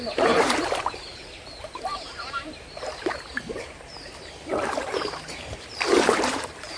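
Shallow river water sloshing and splashing as a person shifts his body through it, in three separate bursts.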